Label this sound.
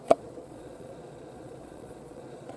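blister pack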